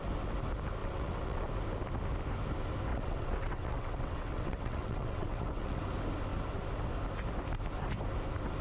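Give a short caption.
Steady wind rush on the microphone over a vehicle's engine and road noise, running at an even pace with no change.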